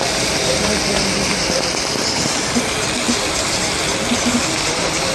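Steady, even outdoor hiss with a few faint ticks scattered through it.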